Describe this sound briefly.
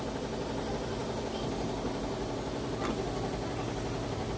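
An engine running steadily in the background.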